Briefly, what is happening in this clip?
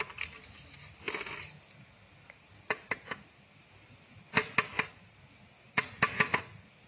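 Plastic water bottle knocking and rolling on a glazed tile floor as a kitten bats it. It comes in about eight separate bursts of quick clicks and knocks.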